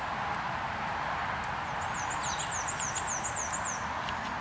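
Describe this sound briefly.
Hoofbeats of a Thoroughbred horse trotting on sand arena footing, against a steady background hiss.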